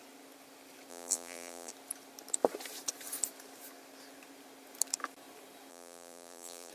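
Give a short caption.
Scattered sharp computer keyboard and mouse clicks over a faint steady hum.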